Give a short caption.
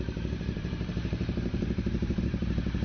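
Ducati Diavel's 1198 cc Testastretta 11° L-twin being started from cold.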